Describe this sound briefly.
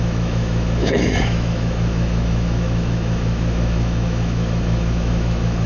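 Steady low electrical hum of the recording.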